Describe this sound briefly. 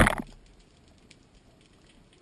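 Underwater sound heard through the housing of a camera mounted on a speargun.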